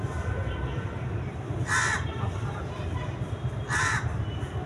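A crow cawing twice, each caw short, about two seconds apart, over a low steady rumble.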